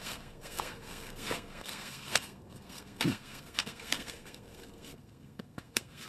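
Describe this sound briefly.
A nylon stuff sack being pressed down and its compression straps pulled tight: fabric rustling and crinkling, with irregular sharp clicks and snaps and some crunching of snow.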